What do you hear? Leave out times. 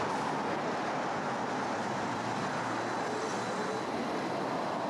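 Steady outdoor street ambience.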